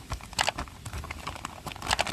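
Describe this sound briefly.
Thin clear plastic packaging bag crinkling and rustling in short bursts of crackles as a plastic toy dump truck is pulled out of it.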